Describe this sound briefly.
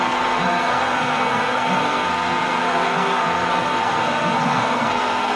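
The used Silverson mixer stand's raise/lower drive running steadily: a constant motor hum with a steady whine, as the column moves the mixer arm.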